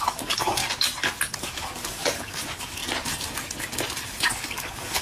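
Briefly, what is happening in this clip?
Close-up eating sounds: gloved hands crinkling and clicking as they handle marrow bones.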